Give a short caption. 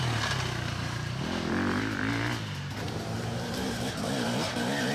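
Enduro dirt-bike engines revving hard and unevenly, the pitch rising and falling again and again as the bikes labour up a steep, loose slope.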